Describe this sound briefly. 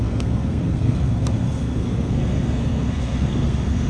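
Marine diesel idling at the berth, a steady low drone that holds at one pitch.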